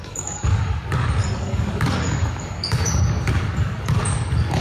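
Basketball bouncing on a hardwood gym floor as players dribble, about half a dozen irregularly spaced bounces, with short high-pitched sneaker squeaks on the court in between.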